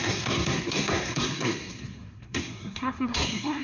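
Repeated sharp strikes of the pole on a FireSled ceiling-pull training rig, about two a second, stopping about two seconds in, then one more strike. A voice is heard briefly near the end.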